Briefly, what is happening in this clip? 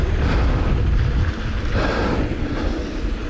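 Mountain bike riding fast down a rocky dirt trail: a steady rumble of wind on the microphone, with the tyres crunching over dirt and rocks and the bike clattering irregularly over bumps.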